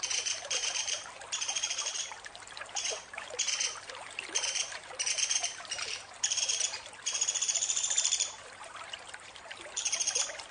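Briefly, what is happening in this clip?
Female pelatuk sampit, a small woodpecker, calling in repeated short, high-pitched chattering bursts (ngecret).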